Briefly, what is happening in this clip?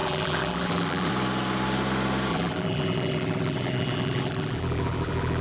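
Engine of a Platform Basket 27.14 tracked spider lift running steadily, its speed and pitch shifting several times.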